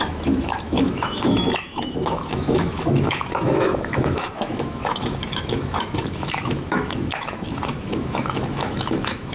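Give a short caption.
Close-miked chewing of bakso meatballs, with many short mouth clicks and smacks throughout.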